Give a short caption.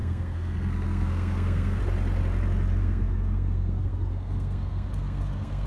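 A motor vehicle's engine running close by.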